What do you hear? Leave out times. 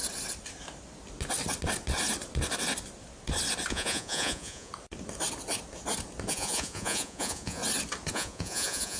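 Ballpoint pen drawing on paper.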